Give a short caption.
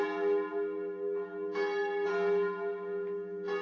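Church bells ringing to call to the service: several bells of different pitch struck over and over, their low hum sustained underneath.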